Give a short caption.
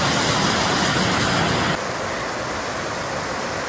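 Rushing water of a rocky mountain stream pouring down cascades and small waterfalls, a steady hiss with no other sounds.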